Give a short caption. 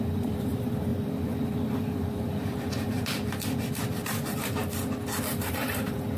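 Kitchen knife cutting vegetables on a plastic cutting board: irregular sharp clicks and taps as the blade hits the board, with handling rustles between.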